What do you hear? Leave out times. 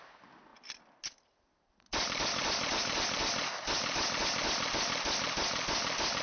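Grand Power K100 semi-automatic pistol fired in fast, unbroken strings of 9 mm L7A1 Hinterberger rounds during a 1,000-round reliability test.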